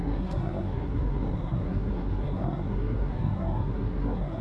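Truck's diesel engine idling steadily, heard from inside the cab.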